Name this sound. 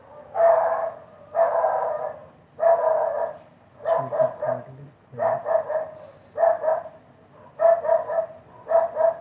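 dog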